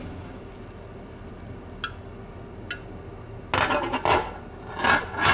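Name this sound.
pot and spoon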